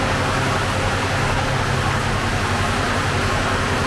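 Steady low hum with a rushing hiss from the fired sangak oven and the extractor hood above it, unchanging throughout.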